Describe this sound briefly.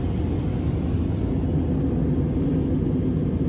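Steady low rumble of jet engines and rushing air inside the cabin of an Airbus A321neo in flight.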